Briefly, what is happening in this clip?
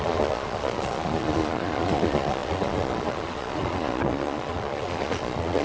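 Indian Railways EMU local train running at speed, heard from inside the coach by an open window: steady wheel-and-track rumble with scattered clicks over rail joints, and a low hum that cuts in and out.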